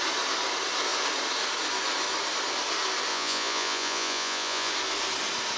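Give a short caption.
Handheld P-SB7 spirit box radio scanning through the bands, giving a steady hiss of radio static.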